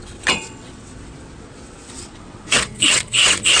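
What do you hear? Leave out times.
Light metal clicks and a clink as caliper slide pin bolts are handled and started by hand.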